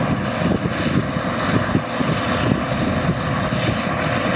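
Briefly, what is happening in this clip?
Case IH Axial-Flow 1660 combine harvester running under load while cutting barley.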